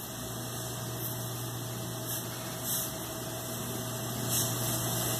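A steady low hum under faint background noise, growing a little louder toward the end.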